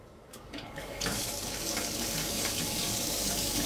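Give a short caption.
Water running from a surgical scrub-sink tap while hands are washed under the flow.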